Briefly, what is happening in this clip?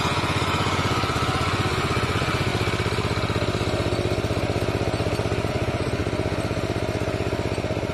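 Two-wheel hand tractor (power tiller) with a single-cylinder diesel engine, running steadily under load while tilling wet paddy mud.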